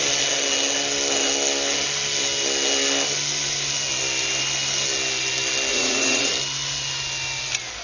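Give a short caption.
EGO 56V PowerLoad carbon-fibre cordless string trimmer running while edging grass along a driveway, its spinning line whirring with a steady motor hum.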